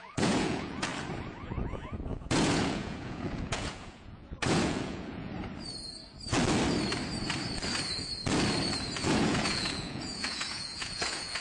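Firecrackers going off on pavement: a series of loud, sharp bangs, spaced about a second apart at first, then a rapid run of explosions from about six and a half seconds in.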